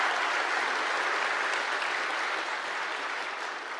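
A large crowd applauding, many hands clapping at once, slowly dying away toward the end.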